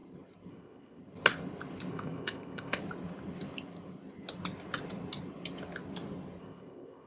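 Computer keyboard typing: a run of quiet key clicks that starts about one and a half seconds in with one sharper click and stops a little over a second before the end.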